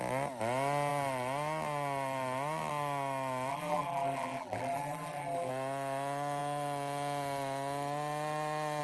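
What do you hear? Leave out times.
McCulloch chainsaw fitted with a go-kart engine, run hard while cutting through a large log. Its engine pitch sags and recovers again and again as the chain loads up in the wood.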